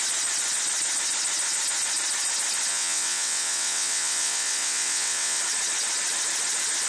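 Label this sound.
sawmill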